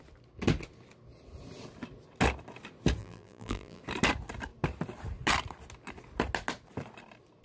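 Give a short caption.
Hands handling plastic VHS and DVD cases and their paper inserts: irregular clicks and knocks of the plastic cases mixed with paper rustling.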